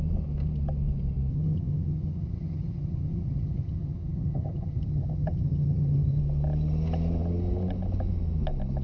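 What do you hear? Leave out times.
Exhaust note of a 2006 Honda Civic Si's 2.0-litre four-cylinder with the muffler deleted, heard inside the cabin in normal low-speed driving.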